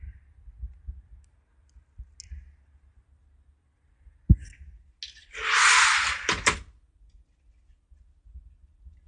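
Low wind rumble on the phone's microphone, then a sharp click about four seconds in, like a door latch. Next comes about a second and a half of loud rushing swish with two quick knocks as a door is passed through and shut, and another rushing burst near the end.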